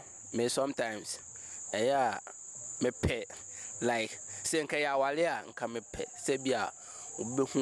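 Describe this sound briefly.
A chorus of crickets calling in a steady, unbroken high-pitched band, under a man's voice talking.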